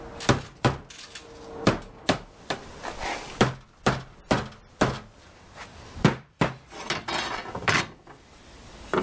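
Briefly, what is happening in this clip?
Hammer knocking on pressure-treated lumber while the door frame and panel boards are fitted together: dozens of sharp knocks in quick irregular runs, with short pauses between them.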